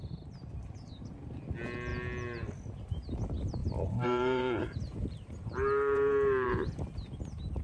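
Cattle mooing three times: a quieter moo about one and a half seconds in, a short loud one near the middle, then a longer loud moo lasting about a second.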